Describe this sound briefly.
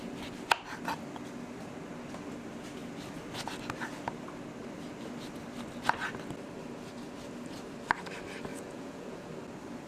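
Chef's knife slicing through citrus fruit and striking a bamboo cutting board in scattered single sharp knocks, over a steady low hum.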